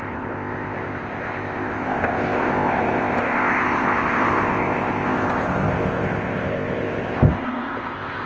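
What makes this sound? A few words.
traffic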